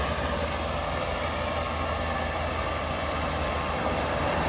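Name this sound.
tractor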